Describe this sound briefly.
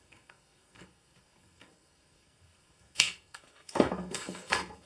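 Small hammer tapping a thin copper sheet over a steel bar held in a vice, shaping the seam of a copper boiler shell.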